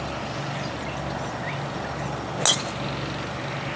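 A driver striking a golf ball off the tee: a single sharp crack of club on ball about two and a half seconds in.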